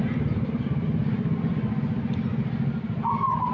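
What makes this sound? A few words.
dove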